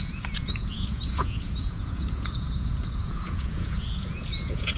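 Small songbirds calling in the open: thin, quick rising chirps, about three a second, over a steady low rumble.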